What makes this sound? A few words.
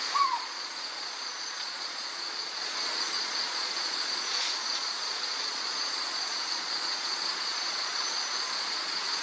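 owl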